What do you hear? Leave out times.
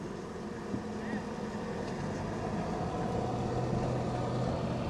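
A car driving slowly along a city street, heard from inside the cabin.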